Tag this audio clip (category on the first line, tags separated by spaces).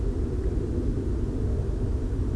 Soundscapes > Nature
field-recording raspberry-pi